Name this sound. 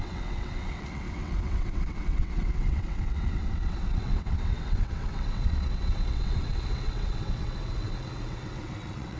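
truck engine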